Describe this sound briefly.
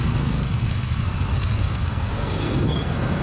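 Motorcycle running steadily while riding through city traffic, under a continuous rush of road noise with other vehicles around it.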